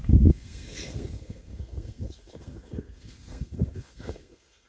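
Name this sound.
wind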